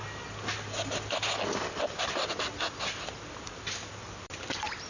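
Kitchen knife slitting whole brinjals (eggplants), a run of short cuts through the skin and flesh, with a steady low hum underneath.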